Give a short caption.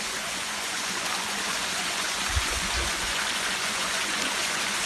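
Small rocky forest stream trickling and splashing over stones, a steady rushing sound.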